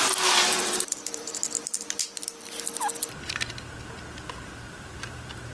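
A screwdriver scraping as it turns a screw out of a small plastic toy radio-control transmitter, then scattered small clicks and taps as the plastic case is pulled apart, stopping a little past halfway.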